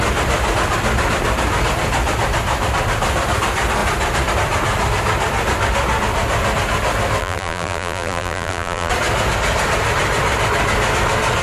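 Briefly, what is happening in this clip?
Steam locomotive working, its exhaust beats and steam hiss heard as a steady, continuous noise.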